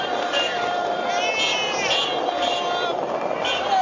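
High-pitched voices calling out in long, drawn-out tones, some rising and falling, over a steady din of street and crowd noise.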